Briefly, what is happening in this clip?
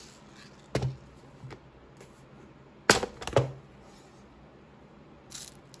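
Handling noise.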